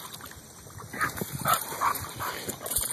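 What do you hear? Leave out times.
Staffordshire bull terrier whining and giving short yips.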